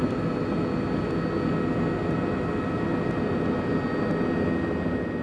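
Steady drone of aircraft engine noise, with a few faint steady tones above it.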